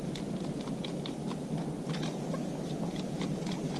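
Light, irregular clicks and taps, several a second, from handling paint and rocks: a plastic paint bottle being squeezed and a brush working on a stone. Under them runs a steady low rumble of outdoor noise.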